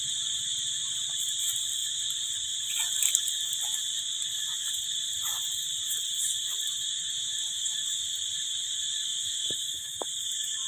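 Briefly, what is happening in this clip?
Insect chorus.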